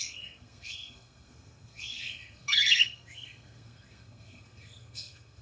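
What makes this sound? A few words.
cockatiel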